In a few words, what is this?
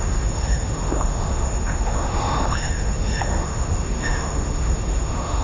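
water sloshing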